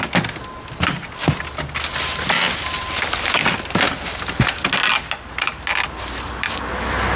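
Irregular knocks and taps on a free-standing wooden door frame, mixed with short rustles like footsteps in dry leaves. Near the end a steady hiss builds.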